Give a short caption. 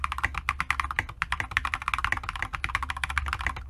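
Fast touch-typing on a full-size GMMK mechanical keyboard fitted with lubed Glorious Panda tactile switches and ABS SA-profile keycaps.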